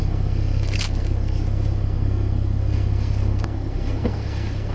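A steady low hum fills the car's cabin, with a few faint rustles and clicks over it.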